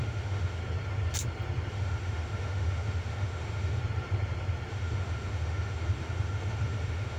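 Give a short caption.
Steady low diesel rumble of heavy earthmoving machines, a Caterpillar D7R crawler bulldozer and an excavator, working at a distance.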